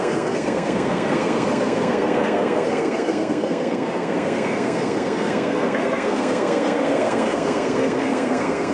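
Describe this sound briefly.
Freight cars rolling steadily past on the rails, a mix of covered hoppers, boxcars and a tank car, with the wheels clicking rhythmically over the rail joints.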